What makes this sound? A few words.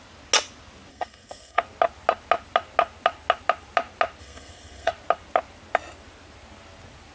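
clinks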